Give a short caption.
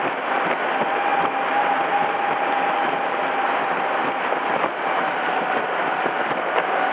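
Powerboat engine running hard at racing speed, with wind and water rush on the onboard microphone.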